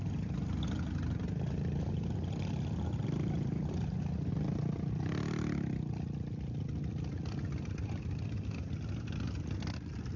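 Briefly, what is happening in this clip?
Several sports motorcycle engines running close by, steady and loud.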